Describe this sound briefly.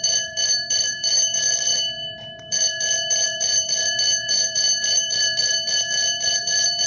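Amseco electric fire alarm bell ringing.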